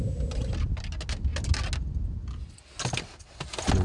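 Fishing tackle being handled: a run of light, irregular clicks and rattles over a low rumble. After a brief quiet gap near the end come a few more knocks and clicks.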